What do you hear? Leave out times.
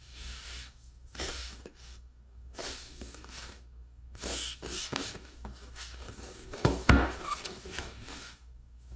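A cardboard box being handled on a wooden table: irregular knocks and thunks as it is set down and turned.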